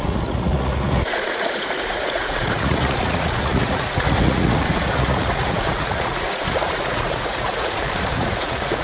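Rushing water: a thermal spring welling up out of the ground and churning in its pool, then its runoff flowing in a shallow stream. The sound changes abruptly a little over half a second in, then runs on steadily.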